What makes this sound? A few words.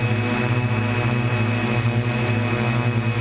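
drone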